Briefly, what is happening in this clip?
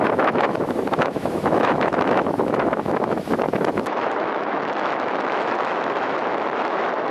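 Wind buffeting the microphone in gusts.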